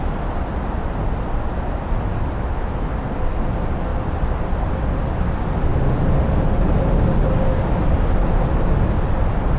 Norwich Southern Bypass, Norwich, UK - Underneath A47 Roadbridge (nearer centre)
Recorded with a Zoom H1n with 2 Clippy EM272 mics arranged in spaced AB.
East of England, England, United Kingdom, June 2021